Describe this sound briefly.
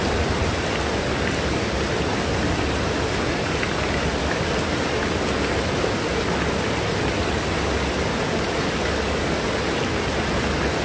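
Heavy rain falling steadily on foliage and wet hard surfaces, with runoff pouring off a roof edge, an even, unbroken wash of noise.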